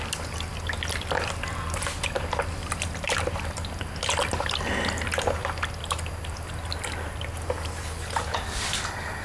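Hands squeezing and rubbing raw chicken breasts in a plastic basin of water: irregular wet squelches, splashes and drips.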